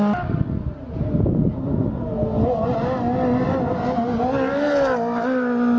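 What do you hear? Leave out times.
Hillclimb race car engines at hard throttle, each note climbing steadily in pitch with brief dips as the driver shifts or lifts.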